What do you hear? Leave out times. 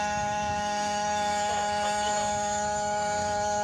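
Hybrid internal-combustion quadcopter hovering and flying: a steady hum made of several fixed tones.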